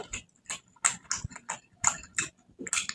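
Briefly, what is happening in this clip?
Close-up eating sounds.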